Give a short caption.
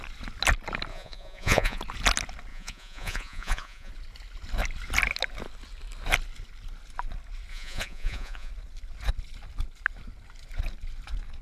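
Splashing and sloshing through muddy water and scrambling over a wet mud bank, with knocks and rubbing against the camera.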